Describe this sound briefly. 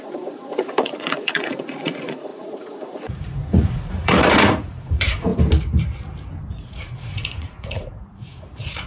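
Irregular clicks, clinks and knocks of small brass and copper scrap parts (expansion valves and tubing) being handled and worked with a knife and pliers on a wooden workbench.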